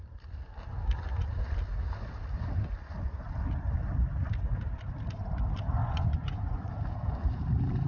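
Wind buffeting the phone's microphone: a loud, gusting low rumble that comes in about half a second in and keeps up.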